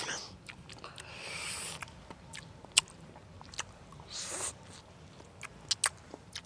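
Close-up mouth sounds of people eating juicy fruit pieces: wet chewing with scattered sharp smacks and clicks, and two short hisses about one and four seconds in.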